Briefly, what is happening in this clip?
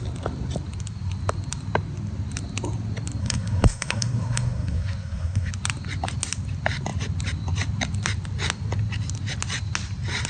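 Bow drill being worked.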